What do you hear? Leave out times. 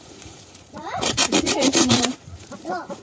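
Chickens clucking in short, separate calls.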